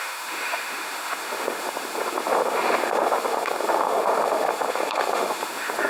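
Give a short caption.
A football being punted.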